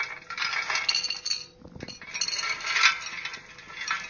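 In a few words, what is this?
pumpkin seeds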